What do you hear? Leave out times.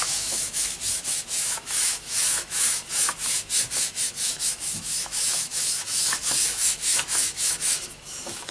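Hands rubbing briskly back and forth over a scrap of paper laid on an inked rubber background stamp, pressing the stamp's ink onto the card.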